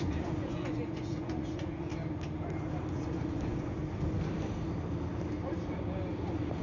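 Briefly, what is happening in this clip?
Mercedes-Benz Citaro C2 hybrid Euro 6 city bus standing at a stop with its diesel engine idling, a steady hum.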